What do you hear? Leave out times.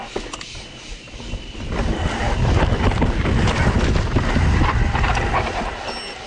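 Mountain bike ridden fast over a rough dirt singletrack.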